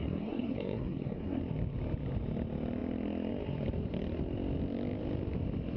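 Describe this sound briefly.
KTM dirt bike engine running under the rider, its pitch rising and falling repeatedly as the throttle is worked along a dirt trail.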